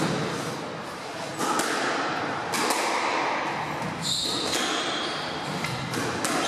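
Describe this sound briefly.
Squash rally.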